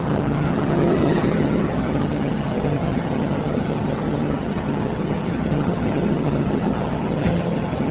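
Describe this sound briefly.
A vehicle engine running steadily with a low hum, over outdoor background noise.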